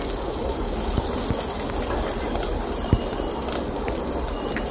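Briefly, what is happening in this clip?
Hot oil sizzling softly around freshly added ginger, garlic and chilli paste in a pot, a steady hiss with a few faint pops.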